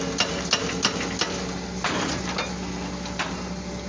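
Excavator-mounted hydraulic rock breaker hammering its chisel into rock at about three blows a second over the steady drone of the Hitachi 130 excavator's diesel engine. The blows stop about one and a half seconds in while the engine keeps running.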